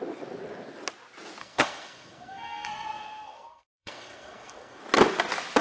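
Skateboard wheels rolling on a smooth floor, then the sharp crack of the board landing about one and a half seconds in. After a short break, the board knocks onto a ledge and slaps back down in a quick cluster of loud impacts near the end.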